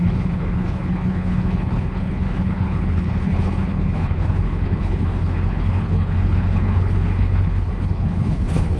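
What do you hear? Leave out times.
PAZ-320402-05 bus's diesel engine and cabin noise heard from on board while driving, the engine note rising and falling with speed.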